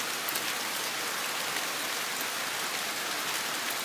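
Steady rain falling, an even hiss that does not let up.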